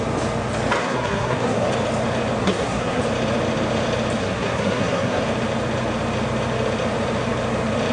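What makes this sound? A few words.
machinery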